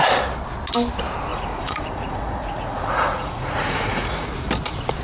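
A few sharp metallic clicks and handling noises as a break-action shotgun is opened and a shell is taken out of it.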